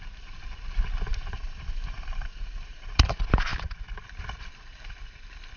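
Mountain bike rumbling and rattling over a bumpy dirt trail, with a pair of sharp knocks from jolts about three seconds in.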